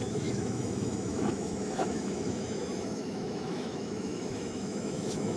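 Steady outdoor background noise: a low rumble with a thin, steady high hiss above it, and a few faint clicks.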